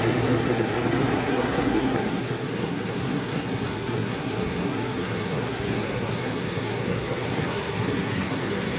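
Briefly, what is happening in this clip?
Claas Lexion 560 Terra-Trac combine harvester running while cutting barley with its V660 header: a steady machine drone with a held tone.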